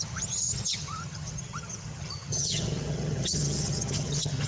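Baby long-tailed macaque screaming in shrill, sweeping squeals, in bursts near the start and again in the second half. From about halfway through, a motor's steady low hum runs underneath.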